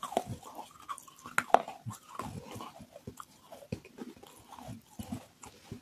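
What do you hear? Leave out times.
Biting and chewing of water-soaked terracotta clay pot pieces: irregular crunches and sharp cracks.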